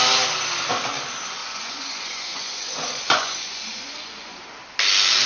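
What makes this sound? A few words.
paint sprayer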